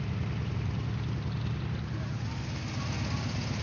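Piston aircraft engine running at low power, a steady, deep pulsing rumble.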